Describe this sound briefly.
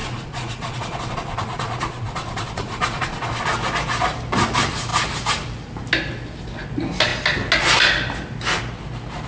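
Paintbrush strokes rubbing and scratching across a canvas.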